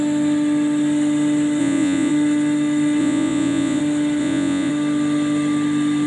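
Seed spice processing plant machinery running: a loud, steady hum with one strong fixed tone that does not change pitch, from its motors and vibrating stainless-steel chutes as seed moves through.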